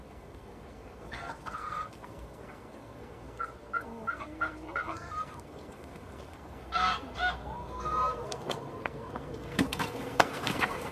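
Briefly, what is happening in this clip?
Chickens clucking and squawking in scattered short calls, with a goose honking among them.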